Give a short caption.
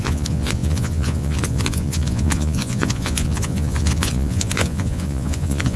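Fireplace fire crackling: irregular sharp pops and snaps, a dozen or so, spaced unevenly over a steady low rumble of the flames.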